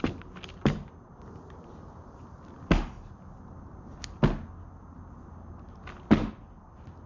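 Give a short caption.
Practice board smacking down onto a mat over gravel as tricks are landed.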